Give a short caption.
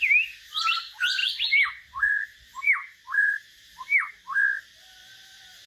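Caged songbird singing.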